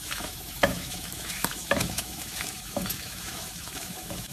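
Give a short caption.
Tuna frying in olive oil in a nonstick pan, a steady sizzle, while a wooden spatula stirs and knocks against the pan with sharp clicks and scrapes.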